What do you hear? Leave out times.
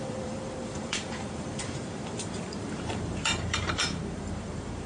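Metal cutlery clinking against ceramic plates during a meal.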